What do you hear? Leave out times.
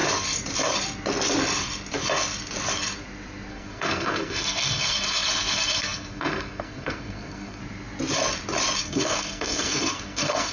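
A plastic spoon stirs dry sago pearls (sabudana) as they roast in a frying pan.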